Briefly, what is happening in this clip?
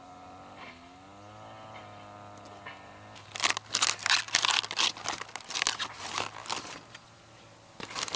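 Crisp crunching and tearing as cabbage heads are cut from their stalks with a machete and their outer leaves are snapped and stripped off.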